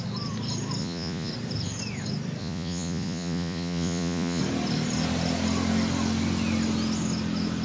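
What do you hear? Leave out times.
Insects chirping outdoors in a steady, fast pulsing rhythm.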